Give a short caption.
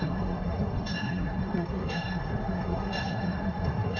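Diesel locomotive rolling slowly into a station with a steady low engine rumble.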